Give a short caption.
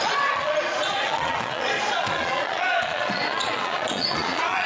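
Crowd chatter echoing in a school gym, with a basketball bouncing on the hardwood court in short knocks throughout.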